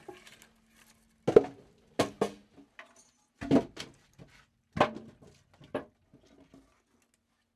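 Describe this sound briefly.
Firewood logs being handled and stacked: a dozen or so separate wooden knocks at uneven intervals, some in quick pairs.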